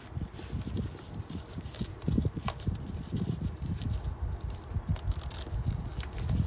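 Thin protective wrapping rustling and crinkling in irregular bursts as hands peel it off a new handbag's top handle, with soft knocks from the bag being handled.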